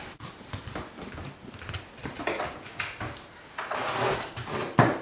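Built-in oven door being opened and a plastic bucket handled inside the oven: soft rubbing and knocks, with a sharp clack about five seconds in.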